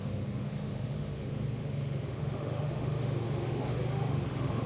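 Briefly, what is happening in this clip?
A motor vehicle engine running steadily, a constant low hum with a couple of faint clicks over it.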